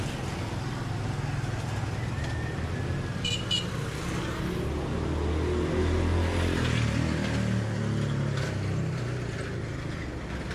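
Street traffic: a motor vehicle engine running close by, getting louder about five and a half to six and a half seconds in as it passes, its pitch falling.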